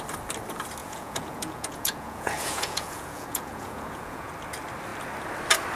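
Scattered light metallic clicks and clinks as a socket and extension are taken off a P-7100 injection pump's delivery valve holder by gloved hands, with one sharper click near the end.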